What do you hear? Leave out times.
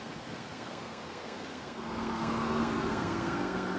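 Wind and surf noise on the microphone.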